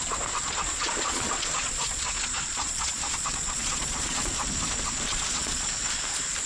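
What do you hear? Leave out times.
A dog panting hard in a quick, even rhythm of short breaths.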